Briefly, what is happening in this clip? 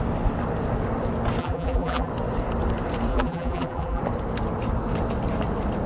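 Scissors snipping and trimming a foil-faced fiber heat-shield sticker, with scattered crisp clicks and crinkles of the material over a steady low background rumble.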